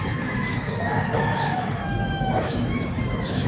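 A faint rooster crow, one long call that falls slightly in pitch, with light clicks from small parts being handled.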